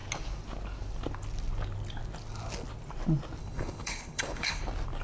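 Close-up eating sounds: chewing and sipping asinan, pickled vegetables in spicy broth, from a spoon. A few sharp slurps come about three and a half to four and a half seconds in.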